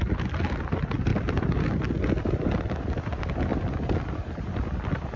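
Wind buffeting the microphone over the low rumble of semi trucks passing close by.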